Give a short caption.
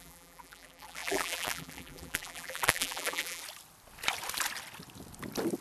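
A hooked redhorse sucker thrashing at the water's surface as it is brought to hand: irregular bursts of splashing with a few sharp slaps.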